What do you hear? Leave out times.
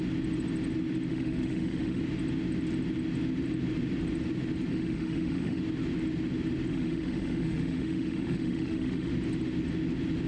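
Cabin noise of a Boeing 787-8 taxiing, heard inside the cabin: its GEnx-1B engines at taxi power give a steady low hum with a couple of held tones over a constant airy hiss.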